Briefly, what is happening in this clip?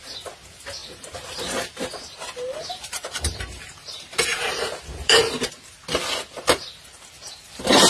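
Metal slotted ladle clinking and scraping against a metal cooking pot and a large aluminium tray as fried fish is lifted out of the oil.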